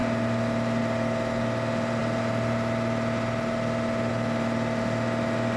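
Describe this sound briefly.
Steady drone of the boat's onboard machinery running: a low hum with a steady higher-pitched tone over it, unchanging throughout.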